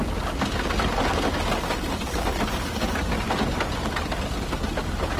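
Steady rain falling on a car, heard from inside, with scattered drops ticking.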